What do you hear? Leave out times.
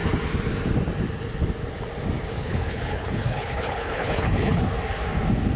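Romanian CFR electric locomotive running light and passing close at speed.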